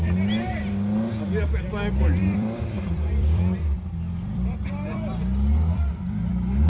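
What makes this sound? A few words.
car engine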